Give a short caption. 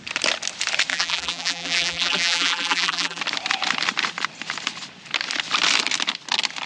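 Plastic bag of Bait-Tech Special G Margin Mix groundbait crinkling as the dry groundbait is tipped out into a plastic bait bowl, with a dense crackling rustle.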